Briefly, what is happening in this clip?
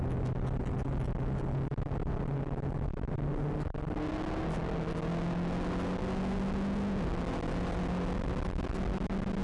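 Race car engine running hard under a loud, continuous noise of wind and tyres, driven so loud that the recording is saturated.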